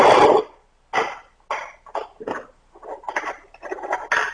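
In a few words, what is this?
bench vise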